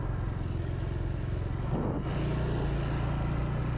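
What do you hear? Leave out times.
Motorcycle engine running steadily while riding.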